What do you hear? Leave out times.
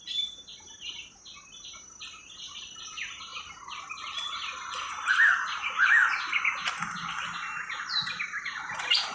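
Forest birdsong.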